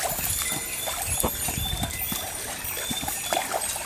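Swimming-pool water splashing and sloshing as a dog and a person move about in it, with a few sharp slaps and splashes scattered through, the loudest about one and a half seconds in and near the end.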